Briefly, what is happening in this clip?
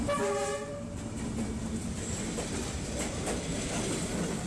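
Diesel-hauled passenger train passing very close.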